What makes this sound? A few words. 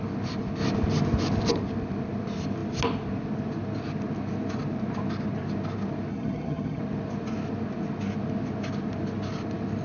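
kitchen knife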